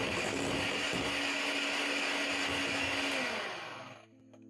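Electric hand mixer running steadily as its beaters work through cake batter in a glass bowl, then switched off and winding down about three and a half seconds in.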